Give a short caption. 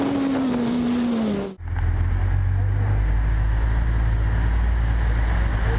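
ATV engine running on a dirt track, its pitch rising and falling with the throttle.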